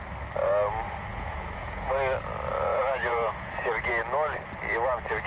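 Voice transmission coming through the speaker of a Yaesu handheld radio receiving the ISS radio contact: several short stretches of thin, narrow-band speech over steady radio hiss.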